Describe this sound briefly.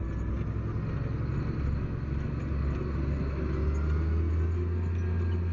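Case IH 1056 XL tractor's six-cylinder diesel engine running steadily under ploughing work, heard from the driver's seat; the engine note and loudness change abruptly several times.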